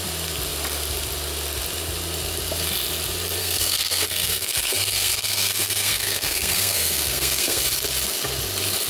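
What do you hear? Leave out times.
Cubes of butternut squash sizzling in butter and oil in a non-stick frying pan while a spatula stirs them.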